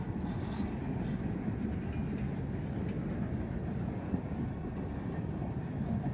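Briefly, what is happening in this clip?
CSX freight train of boxcars and covered hoppers rolling past close by: a steady rumble with wheels clattering over the rail joints.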